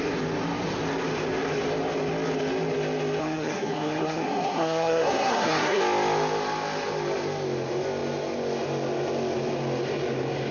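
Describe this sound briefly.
Dirt late model race car with a crate V8 engine running at speed on a qualifying lap.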